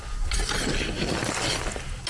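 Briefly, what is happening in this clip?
A long-handled hoe scraping and chopping into dry, stony soil: irregular scrapes with the clink of small stones and a few sharper strikes.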